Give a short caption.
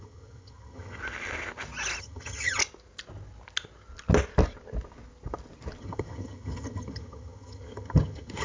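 Close-miked mukbang eating: a man chewing and biting food eaten with his hand, with sharp, loud mouth clicks several times among quieter chewing.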